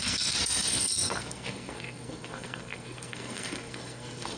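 Close-up eating sounds: a crackly bite into a chicken street taco lasting about a second, then quieter chewing with small clicks.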